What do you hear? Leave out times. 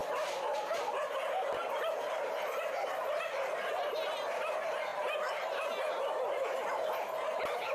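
A large pack of dogs barking all at once, a loud, dense chorus that never lets up. This is alarm barking set off by a stranger's arrival.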